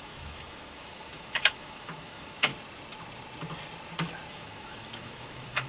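Low room hiss with scattered small sharp clicks at irregular intervals, the loudest a close pair about one and a half seconds in.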